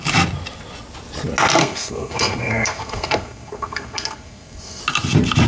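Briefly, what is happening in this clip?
Knife blade scraping dried Gorilla Glue out of the groove and joints of a wooden drawer part: many short, irregular scrapes with a few brief pauses. The old glue has to come off so the joints will fit back together flush.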